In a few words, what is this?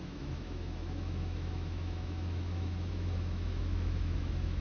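garbage truck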